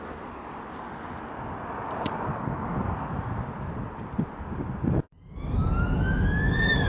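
Steady outdoor noise of wind and traffic, cut off abruptly about five seconds in. Then, over the low rumble of a car on the road, a siren wail rises once in pitch and falls again.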